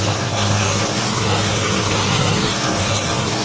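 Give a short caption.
Steady rain, an even patter of many drops.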